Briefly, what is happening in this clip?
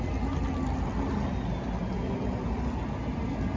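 A field of NASCAR Cup Series stock cars with V8 engines running loudly at low speed as the cars roll off pit road behind the pace car.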